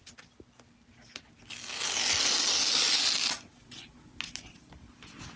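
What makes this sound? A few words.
box tear strip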